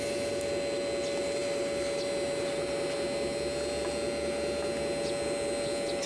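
Steady electric hum of radio-controlled scale models running, one constant mid-pitched tone over a rough buzz, with a few faint ticks.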